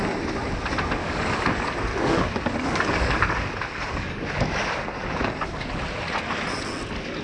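Water rushing and splashing along the hull of a Melges 24 sailboat moving fast under spinnaker, with wind buffeting the microphone.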